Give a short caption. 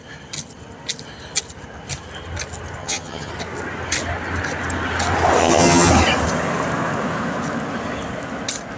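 Scattered clicks and knocks of a phone being handled while its holder moves along a street, over a low rumble.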